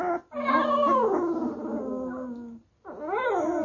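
A newborn Bernese Mountain Dog puppy, about 11 days old, crying in a series of high wailing cries. The longest cry falls in pitch, and the cries are broken by short gaps. The puppy is protesting at being handled.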